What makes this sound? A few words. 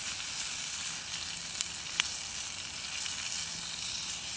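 frying food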